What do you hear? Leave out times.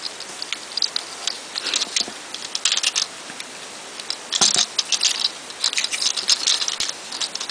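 Small plastic clicks and rattles from a Transformers figure's joints and parts as they are moved and snapped into place by hand. The clicks come in scattered clusters.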